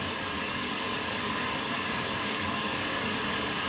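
A steady, loud rushing noise from a running appliance.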